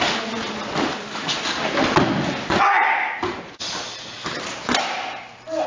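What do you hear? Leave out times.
Live sound of karate training on a padded mat: sharp slaps and thuds of strikes and falls.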